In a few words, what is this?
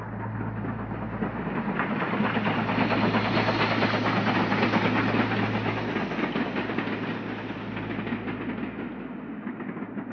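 train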